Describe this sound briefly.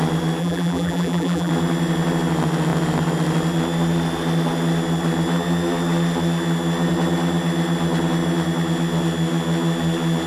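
Quadcopter's four Multistar 2212 920kv brushless motors spinning 10x4.5 propellers, heard from a camera mounted on the frame.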